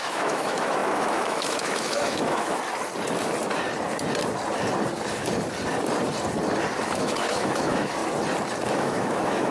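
Mountain bike riding along a dirt forest track: a steady rolling rush from the tyres on the ground, with scattered sharp clicks and rattles from the bike over bumps.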